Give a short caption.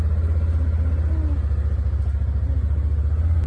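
A small vehicle engine running steadily at close range.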